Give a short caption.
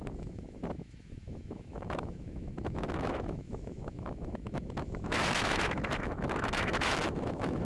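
Wind buffeting the microphone outdoors.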